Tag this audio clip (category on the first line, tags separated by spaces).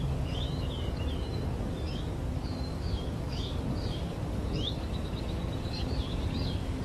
Soundscapes > Nature
greattit calm leaves field-recording ambience forest Quercus wind nature birds Pinaceae atmosphere background ambient Oak